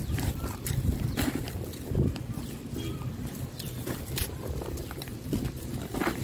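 A small hand trowel scooping and scraping through dry potting soil and leaf litter in a grow bag, in irregular scratchy strokes.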